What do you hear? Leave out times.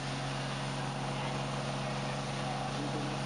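Fire engines' engines running steadily to drive their pumps, a constant drone under the hiss of water streams from hose lines and a deck gun.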